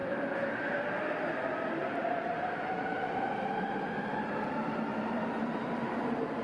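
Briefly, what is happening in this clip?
Kelana Jaya Line LRT train pulling out and accelerating away, its linear-induction-motor drive giving a whine that rises steadily in pitch over the running noise of the cars.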